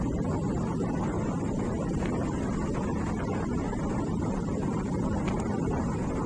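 Steady, loud wind rumble on the microphone of a camera moving along a road, mixed with vehicle running noise.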